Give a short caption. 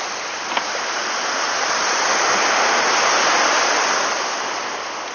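Ocean surf on a beach.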